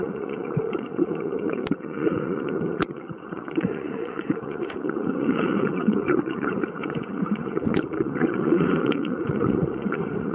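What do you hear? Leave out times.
Muffled underwater sound picked up through a camera's waterproof housing: water rushing and gurgling around the camera as it moves, with a few sharp clicks.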